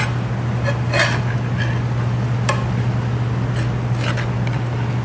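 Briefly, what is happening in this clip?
Metal utensils scraping and clinking against a pan as dak-galbi is stir-fried, scattered through the stretch.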